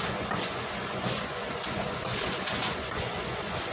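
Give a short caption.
Raw potato strips being tossed by hand with cornstarch in a stainless steel bowl.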